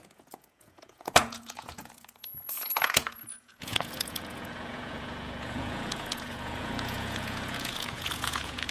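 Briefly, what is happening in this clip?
A car tyre rolls slowly over a succession of objects, including crisp pastries, a computer keyboard and plastic paint tubes, crushing each with bursts of sharp crackling and cracking. A low car-engine rumble comes and goes, with short gaps between the crushes.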